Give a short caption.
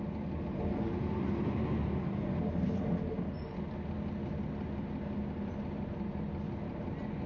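Cummins ISL9 straight-six diesel engine of a 2011 NABI 40-SFW transit bus, heard from on board as the bus runs.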